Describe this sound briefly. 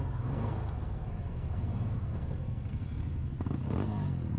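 ATV engine running and revving.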